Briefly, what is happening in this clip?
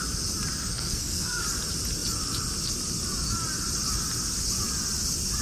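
Outdoor ambience: a steady high-pitched insect drone with repeated short bird calls throughout, over a low rumble.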